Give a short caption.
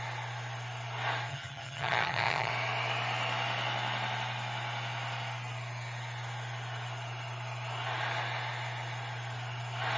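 Hydraulic pump of a 1/14 scale RC hydraulic excavator running with a steady hum. Several times a brighter hiss swells and the pitch shifts as the control valve is worked to move the boom, stick and bucket under load.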